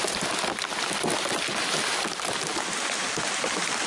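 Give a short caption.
Heavy rain falling steadily, a dense hiss full of sharp, close raindrop taps.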